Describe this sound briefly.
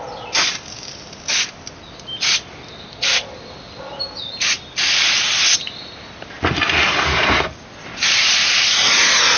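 Aerosol can of foam cleaner spraying: a few short hissing bursts.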